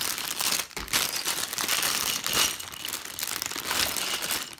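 Clear plastic bags of LEGO pieces crinkling as they are picked up and shuffled by hand, in uneven surges, loudest about halfway through.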